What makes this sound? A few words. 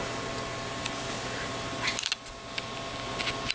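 clicks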